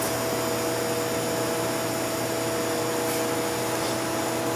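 Hydraulic puller running with a steady hum of a few held tones over a light hiss, as it pulls a cured fishing-rod blank off its mandrel.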